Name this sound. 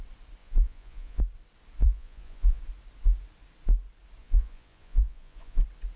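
horse hooves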